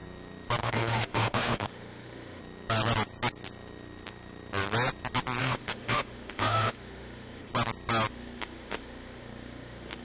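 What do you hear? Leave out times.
A man talking in short stretches with pauses, over a steady electrical mains hum.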